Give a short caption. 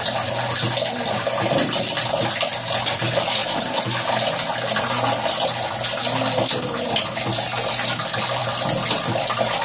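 Water running steadily from a tap.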